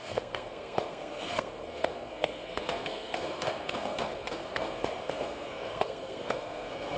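Rifle gunfire in a shootout: many sharp shots coming irregularly, a few a second, over a steady rush of noise.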